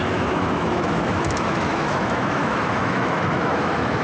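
Steady city traffic and road noise heard while riding a bicycle along a street, with a couple of faint clicks about one and a half seconds in.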